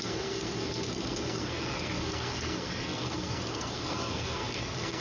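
Steady rain falling on the yard and patio, with scattered sharp ticks of drops striking nearby.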